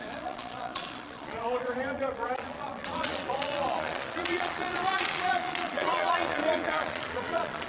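Several voices shouting and calling out over one another at an ice hockey game, getting louder from about one and a half seconds in. Short sharp clacks of sticks and puck on the ice sound through the shouting.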